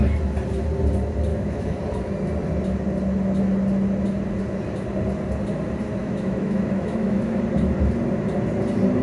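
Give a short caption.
Inside a CAF Urbos 3 Edinburgh tram on the move: steady running rumble of the wheels on the rails.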